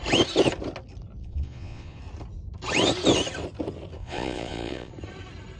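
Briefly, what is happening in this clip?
Radio-controlled rock crawler's electric motor and gear drive whining in repeated short bursts of throttle, the pitch rising and falling with each burst, between quieter stretches.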